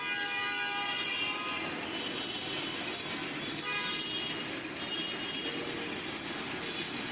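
Busy street traffic with vehicle horns honking: one long horn blast that stops about one and a half seconds in, then shorter toots over the steady rumble of traffic.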